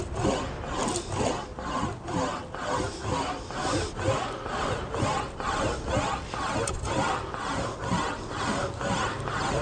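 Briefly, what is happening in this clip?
An English wheel rolling a 1.6 mm aluminium panel back and forth over a full-radius lower anvil, wheeling shape into the panel.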